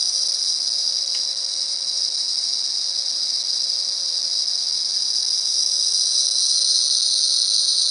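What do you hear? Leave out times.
bGeigie Nano Geiger counter clicking so fast, around 40,000 counts a minute, that the clicks merge into a steady high-pitched hiss: the sign of a strongly radioactive autunite uranium sample.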